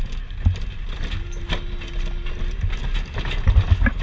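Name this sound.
horse carriage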